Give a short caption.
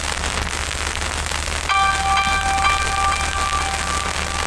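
Dense crackling static over a steady low hum.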